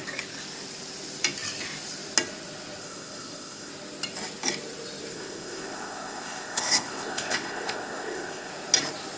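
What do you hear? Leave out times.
Metal spatula stirring chopped vegetables in a coated wok. It scrapes and knocks against the pan about a dozen times at irregular moments, over the steady hiss of the vegetables cooking in the hot pan.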